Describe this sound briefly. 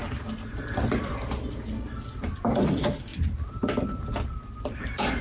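Metal spatula scraping and knocking against an aluminium sheet pan as cooked meat patties and roasted vegetables are turned over.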